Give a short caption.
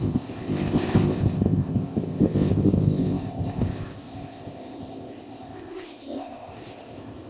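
SAB Goblin 700 radio-controlled helicopter in flight.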